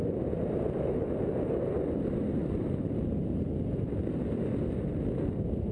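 Wind buffeting the microphone of a camera worn by a paraglider pilot in flight: a steady, low rushing noise.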